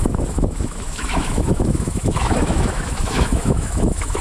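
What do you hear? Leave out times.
Kayak paddle strokes with dripping and splashing water.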